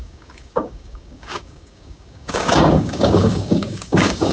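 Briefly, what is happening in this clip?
Knocks and clunks of gear being handled.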